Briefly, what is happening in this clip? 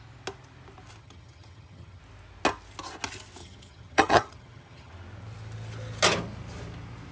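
Metal utensils and a stainless steel roasting pan clinking and clanking at scattered moments.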